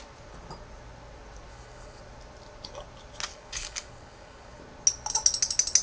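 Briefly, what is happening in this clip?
Metal tweezers clinking and rattling against a glass jar as they are swished about to clean off paint.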